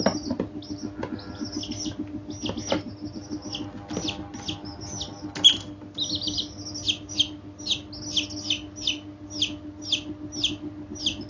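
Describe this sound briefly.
Domestic chicken chicks peeping nonstop: rapid, high-pitched, downward-sliding calls from several birds at once.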